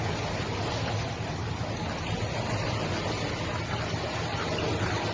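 Swimming-pool water making a steady rush of splashing and sloshing as a small dog paddles in it.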